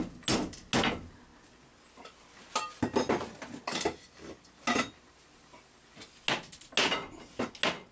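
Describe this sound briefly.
Hammer blows on wooden wall framing, irregular strikes, some in quick runs of several, as the wall is torn out.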